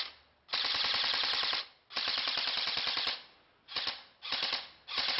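APS ASR103 M4 CQB electric blowback airsoft rifle firing on full auto: its gearbox and blowback bolt cycling in rapid, even bursts. Six bursts: two long ones of about a second, then three short ones near the end.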